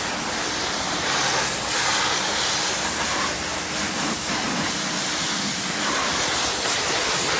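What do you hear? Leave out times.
High-pressure washer wand spraying a steady jet onto a car's bodywork and the wet concrete, a continuous hiss of water with a faint low hum underneath.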